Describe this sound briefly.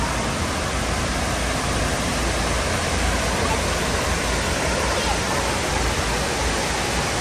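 Steady rush of falling water from the 9/11 Memorial's South Pool waterfall, a 30-foot drop into the pool.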